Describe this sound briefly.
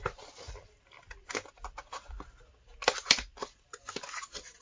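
Thin cardboard box handled and opened by hand.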